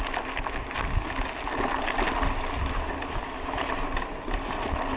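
Raleigh Ascent mountain bike rolling along a dirt road: steady noise of the tyres on the loose dirt, with frequent small clicks and rattles from the bike over the bumps.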